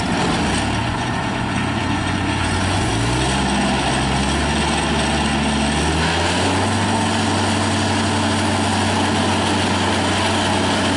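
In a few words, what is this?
straw blower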